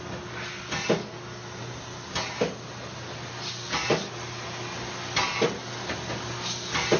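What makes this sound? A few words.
industrial machine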